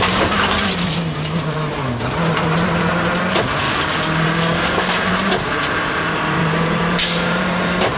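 Mitsubishi Lancer WRC05 rally car's turbocharged four-cylinder engine pulling hard at high revs, the revs dipping and picking up again several times as the car is driven through the stage. A single sharp bang cuts through about six and a half seconds in.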